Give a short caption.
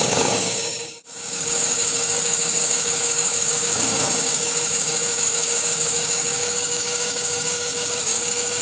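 A LEGO M motor driving a LEGO 5-speed gearbox: a steady electric whine with the plastic gears meshing, changing pitch briefly a few times.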